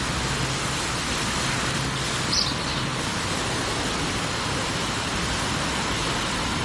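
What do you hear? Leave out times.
Steady outdoor background noise, an even hiss with a low rumble.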